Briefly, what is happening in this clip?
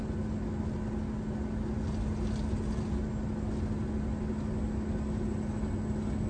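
1998 Peterbilt 379's diesel engine running steadily while the truck drives down the highway, heard inside the cab as an even low drone with road noise.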